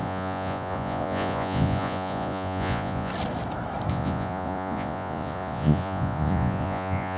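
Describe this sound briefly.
Light knocks and clicks of metal awning poles and spreader bars being handled and fitted.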